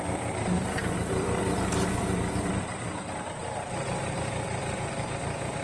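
Yanmar mini excavator's diesel engine running steadily, its note shifting a couple of times as the hydraulic arm works.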